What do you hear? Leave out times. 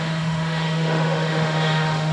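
Crop-duster airplane flying low overhead.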